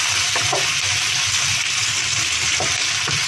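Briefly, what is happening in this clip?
Shallots, garlic and petai beans sizzling in hot oil in a wok while a wooden spatula stirs them, scraping and knocking against the pan.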